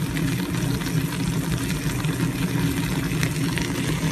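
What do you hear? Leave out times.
Scrambled eggs with tomato and shredded cheddar sizzling steadily in a frying pan, with scattered small crackles and pops.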